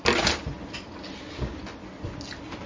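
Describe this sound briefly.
Scattered knocks, clicks and rustles of takeout containers, lids and utensils being handled at a table.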